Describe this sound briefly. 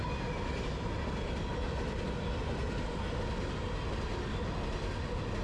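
Long freight train of covered hopper cars, among them Canpotex potash hoppers, rolling past at speed: a steady rumble of steel wheels on rail, with a steady high tone over it.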